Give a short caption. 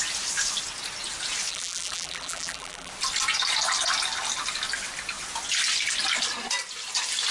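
Tap water running and splashing through a stainless mesh strainer of rice into a sink as the rice is rinsed.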